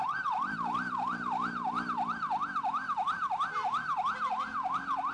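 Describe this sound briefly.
Police escort siren.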